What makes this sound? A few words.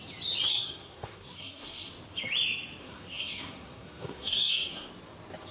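bird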